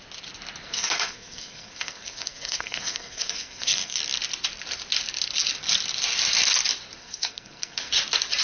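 Plastic trading-card packaging crinkling and tearing in quick scratchy bursts as it is opened, with a sharp click about a second in.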